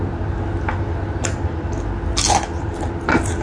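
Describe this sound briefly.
Close-miked eating sounds of a person eating rice and fish with their fingers.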